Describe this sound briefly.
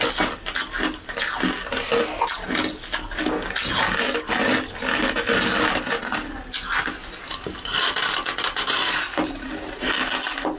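Close-up crunching of a big chunk of crumbly white ice being bitten into and chewed: a dense run of crisp crackles.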